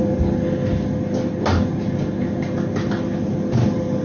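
Two sharp knocks about two seconds apart, the second louder, over a steady hum from a running kitchen appliance.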